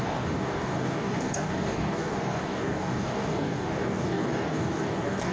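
Steady whooshing hum of an electric fan running in a small room, with two faint clicks, about one and a half seconds in and near the end.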